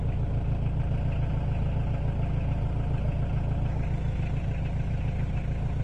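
Mitsubishi 4M40 four-cylinder diesel engine idling steadily, heard close to the exhaust tailpipe. The freshly overhauled engine runs smoothly and evenly.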